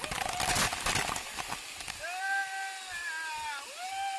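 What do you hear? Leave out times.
Waterfall water pouring down onto and around the camera, a loud steady rush.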